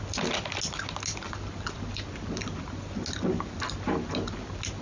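A person chewing a chewy, shredded dried-fruit snack with the lips smacking, in irregular wet clicks that are sharpest in the first second and a half.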